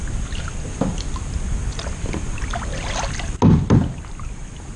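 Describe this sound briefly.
Paddling a plastic sit-on-top kayak.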